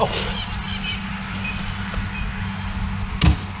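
One sharp thud about three and a half seconds in: a cornhole bean bag landing on a plywood board and knocking off another bag. A faint steady hum runs underneath.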